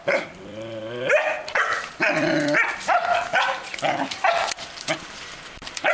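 A Belgian Malinois puppy and an old Belgian Shepherd at play, with a string of short, high barks. Near the start there is one drawn-out call that rises in pitch before the barking.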